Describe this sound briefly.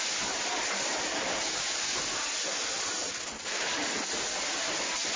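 Steady loud hissing noise of cup heat-transfer printing machines running on a factory floor. It is broken several times by brief, sudden dips in level.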